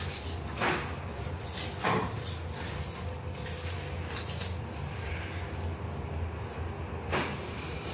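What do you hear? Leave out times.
Paper backing of a self-adhesive velcro strip rustling as it is peeled and the strip is pressed along a window frame by hand, with a few light knocks against the frame.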